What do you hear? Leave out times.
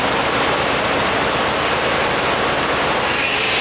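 Large circular sawmill running steadily.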